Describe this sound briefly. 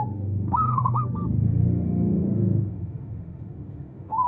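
Zebra dove (perkutut) cooing.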